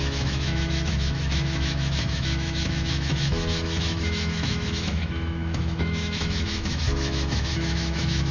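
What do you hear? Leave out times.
Fine-grit sandpaper rubbed by hand in quick, continuous strokes over the wooden end of a cane, thinning it so a metal ferrule will fit.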